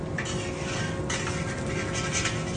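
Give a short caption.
Metal wok spatula scraping and clanking against a carbon-steel wok while egg is stirred.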